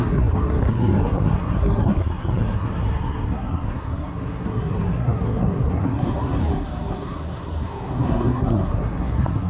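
Orion VII diesel transit bus under way, its engine and road noise running as a steady low rumble, heard on board. The rumble eases off mid-way and builds again near the end.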